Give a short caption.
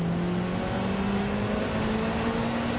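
Big-turbo Chevy Sonic's 1.4-litre turbocharged four-cylinder pulling hard under full throttle, heard from inside the cabin.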